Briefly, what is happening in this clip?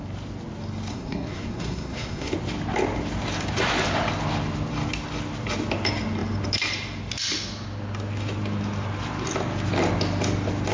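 Hand tools clinking and scraping on metal as a corroded, stripped bolt on a dirt bike is worked loose: irregular metallic taps and clicks.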